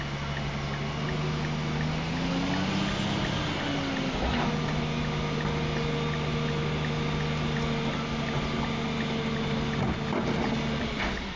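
Rear-loader garbage truck's engine revving up about one and a half seconds in as the hydraulic cart tipper lifts and dumps a wheeled trash cart into the hopper. The engine holds a higher steady pitch, with a few sharp bangs of the cart near the end, then drops back to idle.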